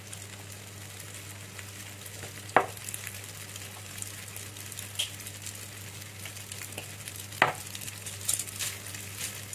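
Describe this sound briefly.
Spaghetti sizzling in a small square frying pan on a gas hob, with metal tongs clicking and scraping against the pan as the noodles are tossed.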